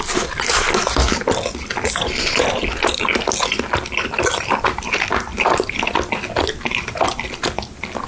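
A person chewing a mouthful of pepperoni pizza close to the microphone, with many small irregular clicks of the mouth and food.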